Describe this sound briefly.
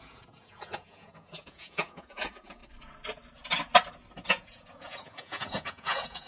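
High-temperature tape being peeled off its roll and wrapped around a block of four prismatic LiFePO4 battery cells: irregular crackling rips of tape pulling free.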